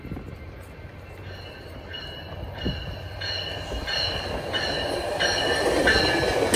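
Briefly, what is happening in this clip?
GO Transit commuter train of bilevel coaches passing close at speed: rumble and rhythmic clatter of the wheels over the rail joints.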